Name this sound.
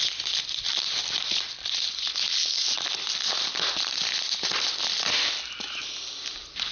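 envelope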